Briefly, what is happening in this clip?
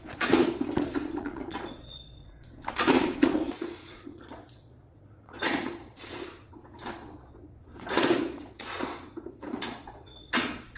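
Repeated scraping and rattling bursts from a banded landmine barbell being lifted and pressed for quick reps, one burst for each movement, with short high squeaks between them.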